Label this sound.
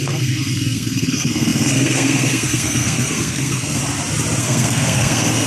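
engine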